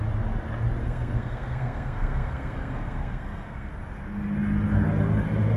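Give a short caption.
Diesel city buses running and moving through a bus terminal: a steady low engine rumble.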